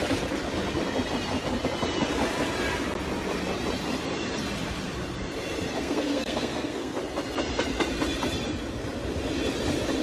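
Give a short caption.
Nickel Plate Road 765, a 2-8-4 Berkshire steam locomotive, sounds its chime whistle as it approaches: several notes at once in a long series of blasts with short breaks, the pitch sagging now and then as the whistle is feathered.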